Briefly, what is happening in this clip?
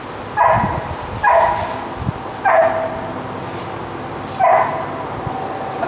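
A dog barking: five short barks at uneven intervals, the first one weaker, with a longer pause before the last.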